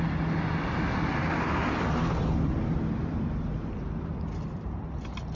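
A vehicle passes by, its noise swelling to a peak about one and a half seconds in and then fading, over a steady low hum. A few clicks near the end.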